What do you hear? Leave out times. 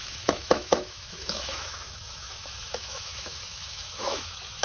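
Bitter gourd slices and tomato-onion masala sizzling in oil in an aluminium kadai while a perforated steel ladle stirs them, knocking and scraping against the pan at irregular moments.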